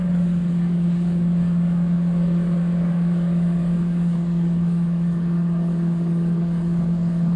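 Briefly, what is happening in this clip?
Jet boat engine running steadily under way with a constant drone.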